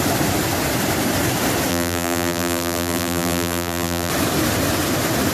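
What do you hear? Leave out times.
Steady roar of a waterfall: the Allt Smoo burn crashing over rocks on its way down into Smoo Cave, an even rushing with no breaks.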